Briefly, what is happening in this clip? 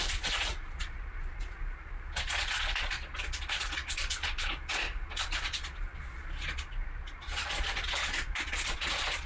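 Foil wrapper of a trading-card pack crinkling and tearing as it is opened and crumpled by hand, in irregular rustling bursts.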